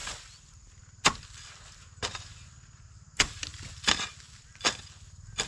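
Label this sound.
striking tool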